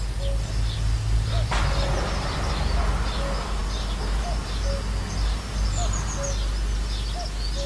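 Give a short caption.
Small woodland birds chirping and calling.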